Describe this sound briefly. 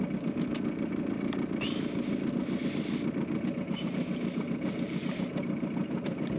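Small outboard motor running steadily at low speed, with an even low buzz.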